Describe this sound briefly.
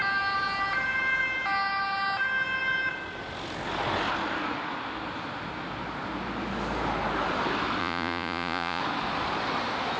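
Dutch two-tone emergency-vehicle sirens (police car and ambulance) sounding an even high-low alternation.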